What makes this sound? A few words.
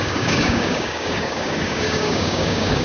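handling noise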